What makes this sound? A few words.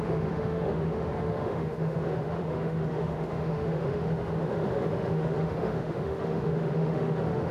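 engine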